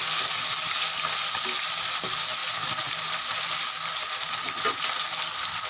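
Parshe fish sizzling as they shallow-fry in hot oil in a metal kadai, a steady frying hiss, with a metal spatula scraping the pan as the fish are turned. The sizzle cuts off suddenly near the end.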